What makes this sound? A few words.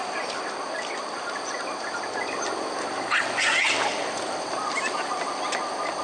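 animal calls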